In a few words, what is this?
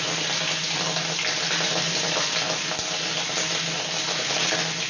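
running water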